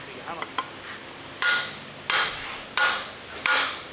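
Hammer blows on a wooden block held against the muzzle of a 37mm gun barrel, driving the barrel into its mount: four sharp strikes about two-thirds of a second apart, starting a little over one and a half seconds in, each with a short metallic ring.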